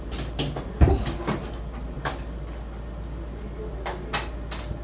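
A small foil toy packet crinkling as it is opened by hand: a string of short crackles, with a soft knock about a second in.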